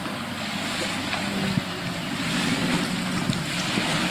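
Wind blowing over the microphone and water lapping against a boat's hull, with a few faint knocks.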